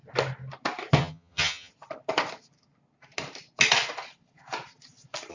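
Hard plastic graded-card slabs being handled: about a dozen irregular short clacks and scrapes as the cases knock and slide against each other.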